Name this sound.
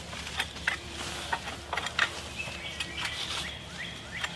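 chopping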